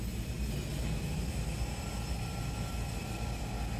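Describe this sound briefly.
Steady, loud machinery noise of a steel fabrication shop: a continuous low rumble with a faint steady whine on top.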